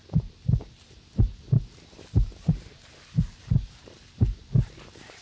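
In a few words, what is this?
footsteps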